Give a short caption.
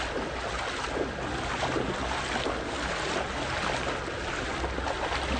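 Stream water rushing steadily over stones.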